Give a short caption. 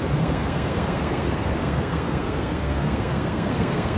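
Sea wash churning behind the stern of a cross-channel ferry: a steady rushing of water with a low rumble beneath it, swelling and easing slowly.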